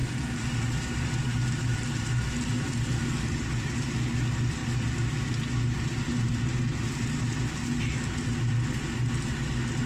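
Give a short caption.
A kitchen fan running steadily: a low hum with an even hiss over it.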